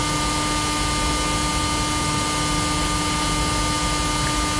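Steady background hum and hiss of the room and recording, with a few faint steady tones.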